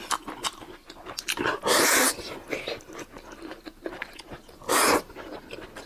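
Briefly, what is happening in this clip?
Close-up eating sounds of people eating noodles in broth with chopsticks: repeated slurping of noodles, with chewing and crunchy bites in between.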